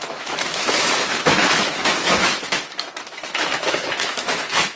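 Large brown paper bag crinkling and rustling loudly as it is lifted and handled, a dense run of crackles with a few louder crunches.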